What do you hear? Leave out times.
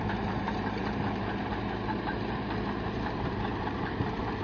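Diesel engine of a Cat E120B hydraulic excavator running steadily under digging load, with metallic rattle and clank from the machine.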